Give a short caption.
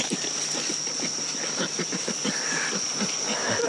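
Young chimpanzee laughing as it is tickled: a quick, steady run of breathy pants.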